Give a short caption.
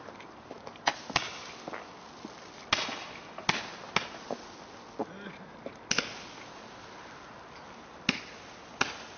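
Moog 15-shot Roman candles firing.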